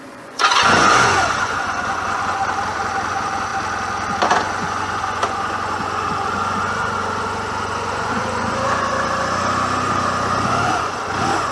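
A 1996 Honda CMX250C Rebel's small parallel-twin engine starts about half a second in, catches at once and runs steadily. There is a short knock a few seconds later, and the engine keeps running as the motorcycle moves off near the end.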